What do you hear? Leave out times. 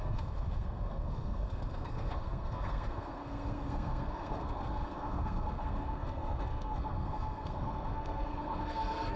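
Electric bike motor whining while riding, its pitch rising and falling gently with speed, over heavy wind rumble on the microphone.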